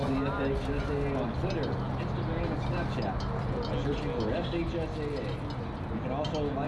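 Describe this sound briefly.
Indistinct voices of several people talking, with no clear words, over a steady low hum.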